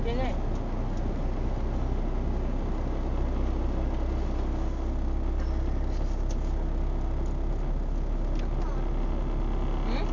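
Steady low rumble of engine and tyre noise heard from inside a car driving at moderate road speed.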